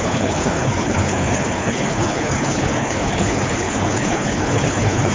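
Rainwater pouring down a stepped cascade in heavy rain: a steady, unbroken rush of falling water.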